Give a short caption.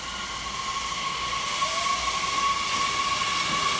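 JR Kyushu 813 series electric train pulling out and accelerating past, with motor whine rising in pitch over a steady high ring.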